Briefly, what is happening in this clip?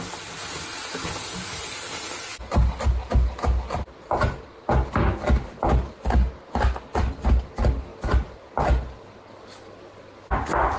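Chef's knife chopping red capsicum and zucchini on a wooden cutting board.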